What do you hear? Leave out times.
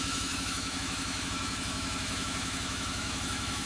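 Vertical bandsaw mill running steadily while ripping soft albasia wood into boards.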